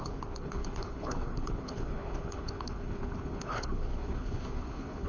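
Pen stylus tapping and scraping on a touchscreen while handwriting, heard as a run of quick, irregular light clicks that thin out after about three seconds.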